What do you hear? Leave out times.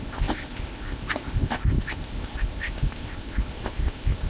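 Mallard ducks quacking: many short calls in quick succession.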